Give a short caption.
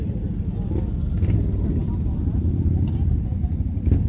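Engines of slow-moving parade vehicles, a pickup truck and an old tractor towing a wagon, running close by with a steady low rumble, over crowd voices.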